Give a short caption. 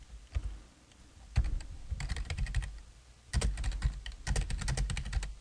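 Computer keyboard being typed on: runs of quick keystrokes in bursts, broken by short pauses between phrases.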